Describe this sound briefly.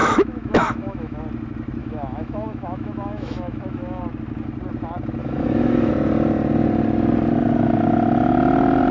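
Ducati 848 EVO's L-twin engine idling at a standstill.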